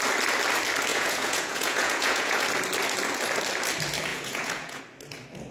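Congregation applauding after the sermon's closing amen, dense clapping that dies away near the end.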